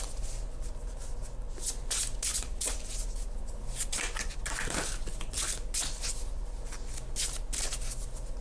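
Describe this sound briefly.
A deck of oracle cards being shuffled by hand: irregular soft rustling with sharp clicks of card edges, a few louder snaps now and then.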